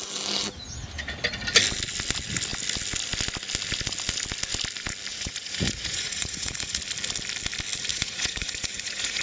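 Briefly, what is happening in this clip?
Stick (shielded metal arc) welding on square steel tubing: the arc crackles and sizzles steadily.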